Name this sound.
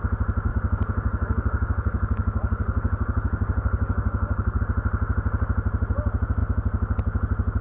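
ATV engine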